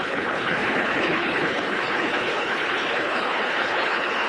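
Steady distant mechanical rumble of harbour machinery, the grab crane among it, with a few faint high chirps above.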